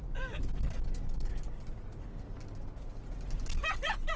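Ford Bronco being driven fast on a dirt course: a steady low rumble of engine and road noise, with brief voices near the start and near the end.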